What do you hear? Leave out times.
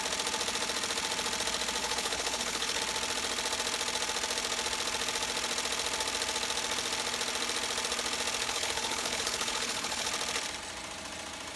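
Multi-needle commercial embroidery machine stitching a design into a knit beanie, running at a steady, even speed.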